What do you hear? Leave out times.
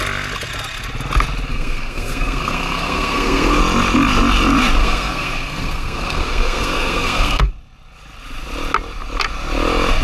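Dirt bike engine being ridden on an enduro trail, revving up and down with the throttle, with several sharp clattering knocks.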